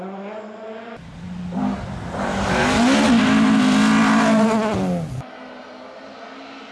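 Fiat 131 Abarth rally car's four-cylinder engine working hard on a gravel stage: a brief rise and fall of revs, then a loud close pass with the revs held high. The sound cuts abruptly twice, about half a second in and near the end, where the engine drops to a quieter, distant note as the car approaches.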